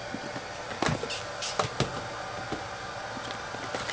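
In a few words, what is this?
water tap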